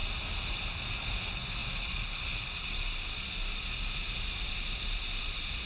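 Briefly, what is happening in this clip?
Motorcycle running at road speed, its engine under heavy wind noise on a helmet-mounted microphone.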